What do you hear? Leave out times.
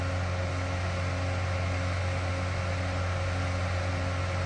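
A Blaw-Knox PF400-A tracked asphalt paver's John Deere four-cylinder turbo diesel engine running at a steady speed, with a constant low hum.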